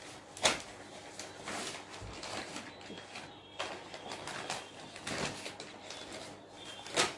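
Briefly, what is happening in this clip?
Brown paper takeaway bag rustling and crinkling as it is handled, folded and smoothed flat, in irregular crackles with a few louder knocks from cardboard food boxes and hands on the table.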